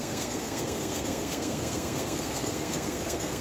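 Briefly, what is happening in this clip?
Rapier weaving looms running, a steady dense fast mechanical clatter.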